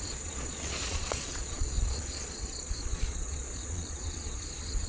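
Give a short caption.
Steady high-pitched insect trill over a low wind rumble, with light rustling of nylon tent fabric being handled.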